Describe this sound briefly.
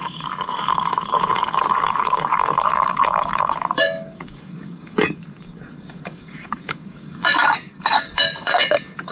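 Metal lid and mug clinking and clicking as an insulated travel mug is opened.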